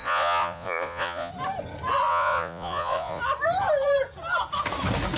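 Dog yelping and whining: a string of short, high cries that rise and fall, with one longer held cry about two seconds in.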